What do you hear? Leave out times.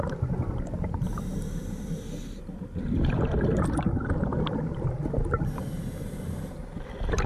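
Scuba diver breathing through a regulator underwater.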